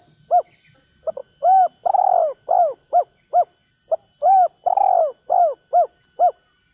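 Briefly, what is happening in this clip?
Spotted dove calling the 'kuk 3' call.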